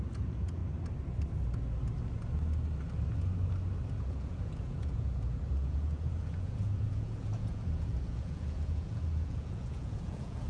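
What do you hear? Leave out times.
Steady low rumble of a vehicle's engine and tyres heard from inside the cabin while driving.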